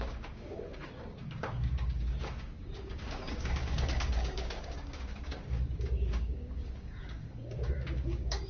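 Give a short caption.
Young Muski pigeons cooing in a wire-mesh cage, low wavering calls coming again and again, with scattered clicks and rustles from the birds shifting on their perch.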